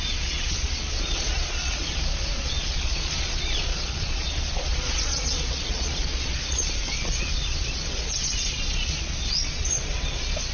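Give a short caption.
Outdoor ambience.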